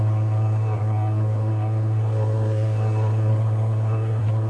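Skid steer loader's engine running steadily at a constant speed, a low, even drone.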